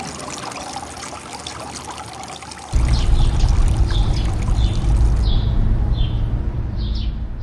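Creek water trickling and splashing over stones and a fallen branch. About three seconds in a low rumble sets in, and through the second half a bird calls in a run of short, falling chirps.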